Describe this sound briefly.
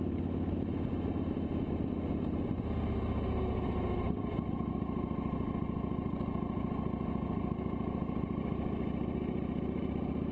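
Victory High Ball's V-twin engine running steadily while the motorcycle cruises along a road.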